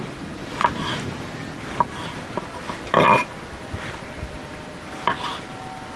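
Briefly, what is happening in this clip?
Kitchen knife slicing green olives on a wooden cutting board.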